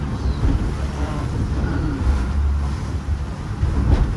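Motorboat under way: a steady low engine drone with wind buffeting the microphone, and one sharp knock about four seconds in.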